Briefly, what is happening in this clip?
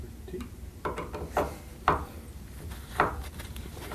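Phillips screwdriver backing screws out of a dishwasher's top mounting bracket: faint, uneven scraping of the tip in the screw heads, with a few sharper metal clicks.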